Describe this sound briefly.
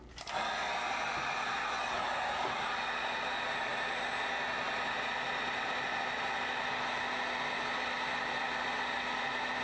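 Wagner electric heat gun running steadily, shrinking heat-shrink tubing over a soldered wire splice.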